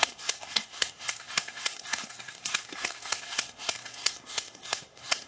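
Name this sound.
airsoft gun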